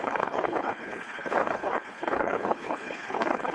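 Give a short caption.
Outdoor city ambience: a steady wash of traffic noise that swells and dips, with wind on the microphone and scattered small clicks.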